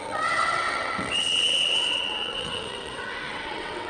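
Children's voices shouting in an echoing sports hall during a netball game, with one shrill high note held for about a second and a single thud just before it.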